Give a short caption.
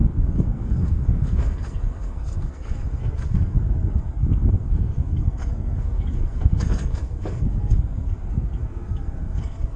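Wind buffeting the microphone of a handlebar-mounted camera on a moving bicycle, a strong fluctuating rumble with road noise under it. Scattered clicks and rattles come through the whole time.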